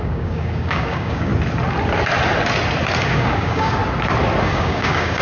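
Ice hockey skate blades scraping and carving on the ice, the scraping building from about one and a half seconds in, with about half a dozen sharp clacks of sticks and puck.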